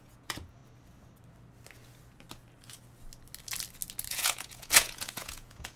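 Crinkling and tearing of a Topps Finest trading-card pack wrapper as it is opened, a run of crackly rustles that starts about halfway through and is loudest about four and a half seconds in. A single light click comes just after the start.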